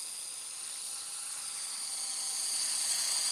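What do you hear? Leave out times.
Electric Align T-Rex RC helicopter in flight: a high-pitched whine from its motor and spinning rotor head.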